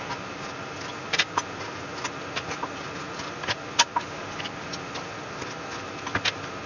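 Kitchen knife halving cherry tomatoes on a plastic cutting board: irregular sharp taps of the blade striking the board, some in quick pairs, over a steady background hiss.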